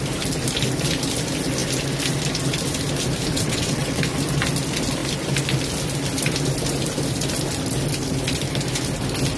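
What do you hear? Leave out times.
Steady rainfall, an even hiss dotted with the ticks of individual drops striking the ground.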